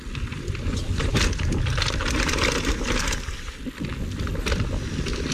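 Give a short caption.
Mountain bike descending a dirt flow trail at speed: heavy wind buffeting on the camera microphone over the steady rush of knobby tyres on packed dirt, with frequent rattles and knocks as the bike runs over roots and bumps.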